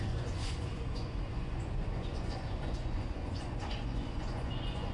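Steady low rumble with a few light clicks and knocks of vegetables and utensils being handled at a kitchen sink.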